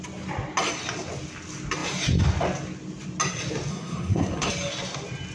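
A steel spatula scraping along a metal kadhai as a large batch of poha (flattened rice) is stirred and turned over while it roasts, about four strokes, the loudest about one and a half seconds in with a dull thump.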